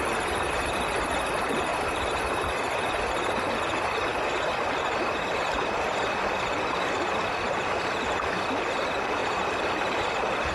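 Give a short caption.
Steady flowing-water ambience like a running stream, unchanging throughout, with a thin constant high tone over it.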